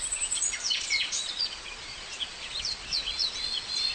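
Outdoor birdsong: several birds chirping and whistling, with a rapid high trill at the start, over a faint low rumble.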